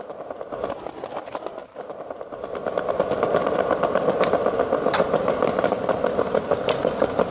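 Skateboard wheels rolling over stone paving: a steady rumble with rapid clicks as the wheels cross the joints between the slabs. It gets louder from about two and a half seconds in.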